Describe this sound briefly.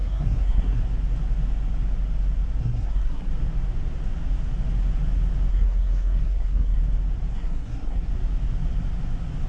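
City bus in motion, heard from inside: a steady low rumble of engine and road noise.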